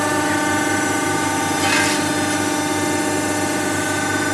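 Steady hum of a hydraulic press brake's pump motor running, with a brief scrape about two seconds in as the bent mild-steel tray is handled.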